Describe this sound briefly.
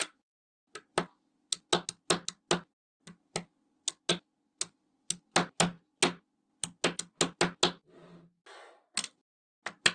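Small magnetic balls clicking and snapping together in quick clusters as strips of them are pressed onto a wall of balls, with short pauses between the clusters.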